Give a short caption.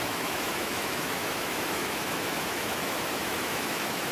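Upper Gauley River whitewater rapid rushing: a loud, steady noise of crashing waves that does not let up.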